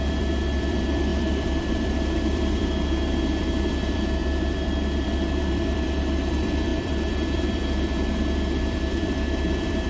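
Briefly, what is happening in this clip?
Helicopter in flight, heard from inside the cabin: a steady turbine whine over a loud, low rotor drone.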